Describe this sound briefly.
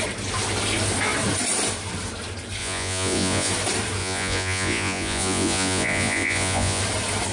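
Kitchen tap water running into the sink during dishwashing, with dishes and cutlery clinking and clattering several times.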